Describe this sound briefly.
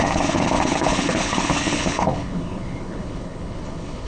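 Shisha (hookah) water bubbling rapidly as smoke is drawn through the hose.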